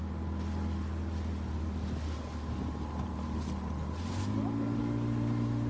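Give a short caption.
Outboard motor of a small inflatable boat running under way.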